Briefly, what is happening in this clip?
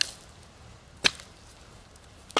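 Mattock biting into hard, dry ground.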